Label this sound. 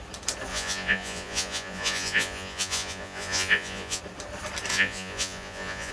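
destination blind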